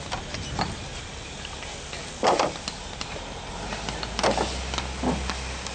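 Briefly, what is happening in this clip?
Concrete paving blocks knocking together in short, separate clacks as they are handled and set, about six in all, over a low steady rumble.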